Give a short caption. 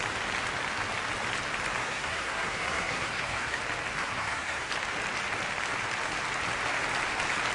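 Concert-hall audience applauding.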